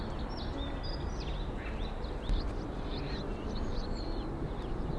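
Outdoor spring ambience: several small birds chirping with short calls that rise and fall in pitch, over a steady low rumble.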